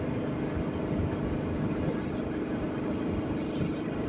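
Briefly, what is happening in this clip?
Steady road and engine noise heard from inside the cabin of a moving car.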